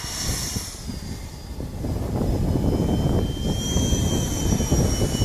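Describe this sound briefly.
Whistle-modified 70 mm electric ducted fan of an RC Eurofighter jet in flight: a rushing fan sound with a high whistle on top.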